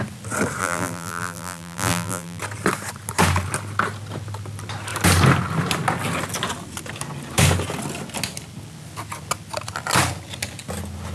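Plastic packing banding being cut and pulled off a boxed glass door panel: a series of sharp snips and snaps, with the cardboard edge guards and wooden packing slats rustling and knocking as they are handled.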